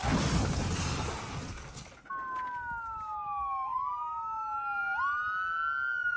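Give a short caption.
Motorcycle engine running and accelerating under way.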